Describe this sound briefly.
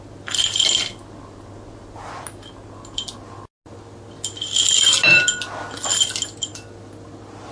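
Wet rice being stirred and scraped with a spoon and spatula in a rice cooker's nonstick inner pot.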